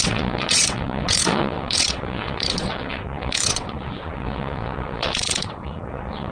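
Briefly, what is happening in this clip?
Torque wrench clicking as the connecting-rod cap nuts are tightened to 33 ft-lb: about a dozen sharp single clicks at uneven intervals.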